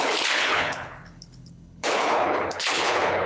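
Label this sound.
pistol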